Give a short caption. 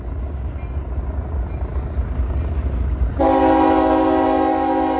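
Approaching diesel locomotive, its low rumble building.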